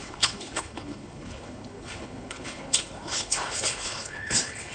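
Irregular crisp clicks and crackles of cooked shellfish shell being pulled apart by gloved hands and chewed, with wet mouth sounds between them.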